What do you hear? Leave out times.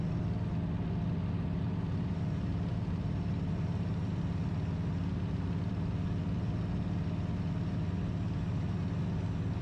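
Two-seat Spitfire's Rolls-Royce Merlin V12 engine running steadily in flight, heard from inside the cockpit with a constant rush of air.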